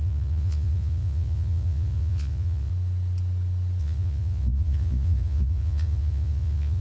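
Loud, steady electrical mains hum in the sound system. A few faint clicks come from laptop keys being pressed, and there is a brief low bump of handling noise about four seconds in.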